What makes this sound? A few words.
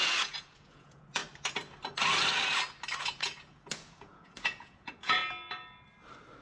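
power tool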